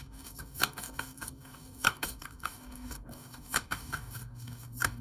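A deck of tarot cards shuffled by hand, the cards slipping and clicking against each other in irregular light clicks, several a second.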